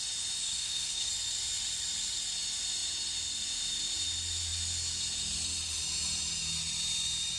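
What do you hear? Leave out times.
Gas brazing torch flame hissing steadily as it heats a copper ground wire on a ground rod for silver brazing.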